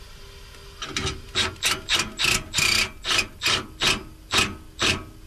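Cordless drill-driver running the flame sensor's single mounting screw back into a gas furnace's burner assembly, in about a dozen short, even bursts, two or three a second, starting about a second in.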